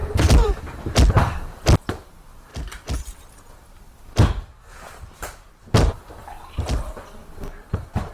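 A series of loud, irregular thuds and knocks, about a dozen, spaced roughly a second apart.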